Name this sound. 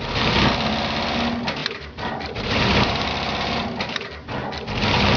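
sewing machine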